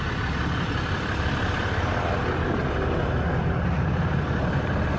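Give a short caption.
Ram 1500 EcoDiesel's 3.0-litre V6 turbodiesel idling steadily.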